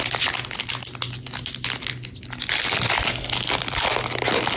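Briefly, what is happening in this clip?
A trading card pack's wrapper being crinkled and torn open.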